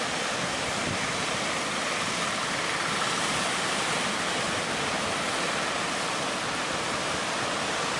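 Ocean surf breaking and washing in a steady rush of noise, with a few low wind buffets on the microphone.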